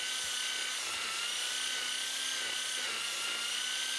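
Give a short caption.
Corded electric drill running as its bit grinds into the metal disc of a hard drive.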